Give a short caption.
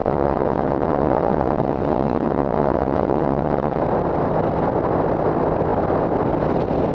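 Steady wind rush on a helmet microphone, with the 2007 Triumph America's 865cc parallel-twin engine running underneath at an even cruising speed.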